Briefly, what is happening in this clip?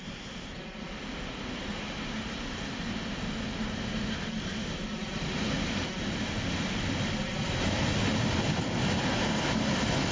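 Czech class 749 diesel locomotive drawing a passenger train into a station. Its engine and running gear rumble louder as it comes close and passes.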